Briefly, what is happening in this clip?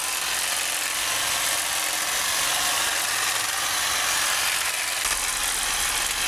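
Cordless electric hedge trimmer running steadily, its reciprocating blades cutting through thuja foliage.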